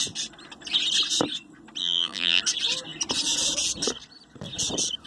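Budgerigars chattering: a rapid run of overlapping high-pitched chirps and warbles, broken by a couple of short pauses.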